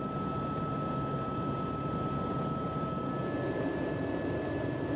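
Helicopter in flight, heard from inside the cabin: steady rotor and engine noise with a thin high whine, whose pitch steps up slightly about three seconds in.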